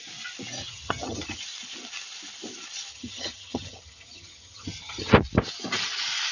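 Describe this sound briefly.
Frying in hot oil in a metal kadai.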